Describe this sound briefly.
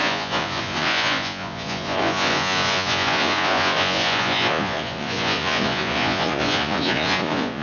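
Wooden barn structure cracking, splintering and crunching as an excavator pulls it down.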